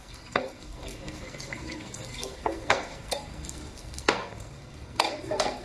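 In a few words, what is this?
frying food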